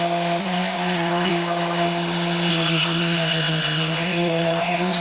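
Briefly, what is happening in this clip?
Random orbit sander running with a steady hum, lightly sanding a black-dyed quilted maple guitar top with 320-grit paper to bring the figure back out.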